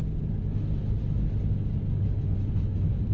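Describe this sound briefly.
Steady rumble of an Airbus A321's engines and rushing air, heard from inside the cabin as the plane comes down the runway to land.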